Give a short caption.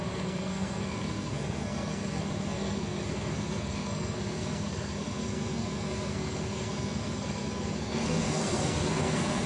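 Caterpillar C13 ACERT diesel engine of a NABI 40-foot transit bus, heard from the rear seats, running steadily.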